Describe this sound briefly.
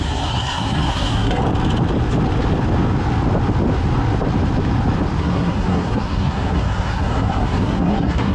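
Wind noise on the camera microphone during a bicycle ride.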